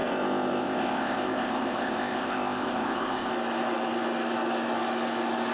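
Steady mechanical hum at a constant pitch over an even hiss.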